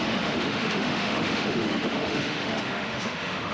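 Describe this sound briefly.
Passenger express train hauled by a GEU-40 diesel-electric locomotive running through a station at high speed.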